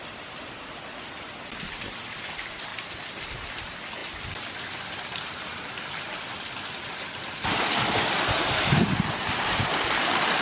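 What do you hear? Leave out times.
Water falling off a layered rock bluff.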